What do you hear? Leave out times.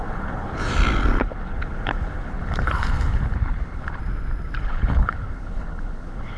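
Sea water splashing and sloshing around a camera riding at the surface on a surfboard.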